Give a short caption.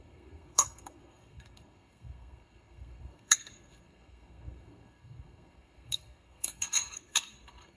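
A metal fork clinking against a ceramic bowl and a metal broiler pan as butter pats are lifted and set down.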